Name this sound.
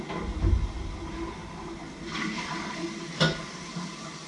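sink washing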